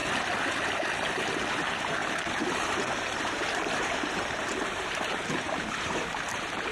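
Water splashing and sloshing steadily, with a few faint knocks.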